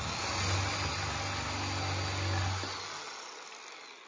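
Corded reciprocating saw with a bi-metal blade starting up and sawing through a wooden board, loud and steady for about three seconds. Near the end the trigger is let go and the motor winds down.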